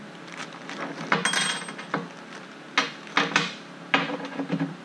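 Small steel parts being handled on a steel welding tabletop: a scattered run of clinks and knocks, several close together in the middle of the stretch.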